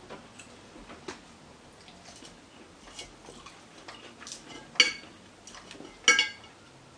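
Metal forks clicking and scraping on a foil tray and a glass dish while twirling and lifting linguine, with two sharper ringing clinks about four and a half and six seconds in.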